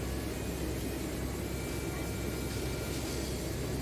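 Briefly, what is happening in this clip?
Tour boat's engine running steadily, a constant low drone heard on board.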